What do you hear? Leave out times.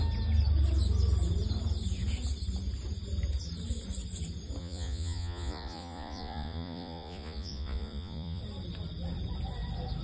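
Assorted birds calling and chirping, with short scattered chirps throughout over a steady high-pitched whine.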